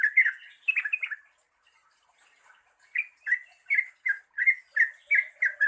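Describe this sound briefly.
Yellow-vented bulbul (trucukan) giving long runs of quick chattering calls, a call to a rival or companion.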